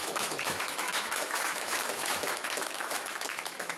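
A room of guests applauding: many hands clapping densely, following a toast.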